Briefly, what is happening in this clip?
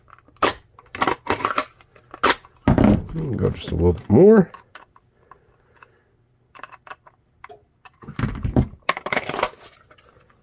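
Cordless driver running in short bursts, its pitch sliding up and down as it drives screws into the mounting hardware of a Kydex holster. Between the bursts come clicks and taps as the plastic shell and small parts are handled.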